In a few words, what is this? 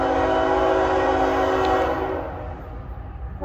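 train horn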